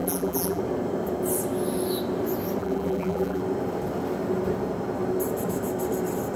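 Pomsky puppies playing on a hard tiled floor: light, scattered high scratching and rustling as they scamper and drag a toy of artificial flowers, with a quick run of scratching near the end, over a steady low hum.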